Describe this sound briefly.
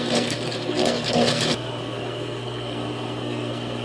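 Industrial sewing machine stitching in short bursts.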